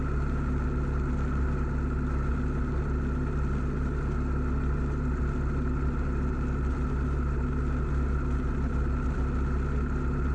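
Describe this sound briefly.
2012 Yamaha V Star 950's air-cooled V-twin engine running steadily at cruising speed, heard close up at the front crash bar. Pitch and level stay nearly even throughout.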